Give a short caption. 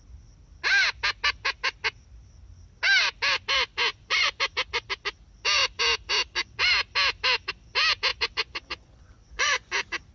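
Reyoka duck call blown to imitate a Eurasian teal.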